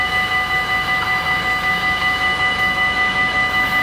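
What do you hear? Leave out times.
Level-crossing warning bells ring steadily as an NS DDZ double-deck electric intercity train approaches and passes at speed.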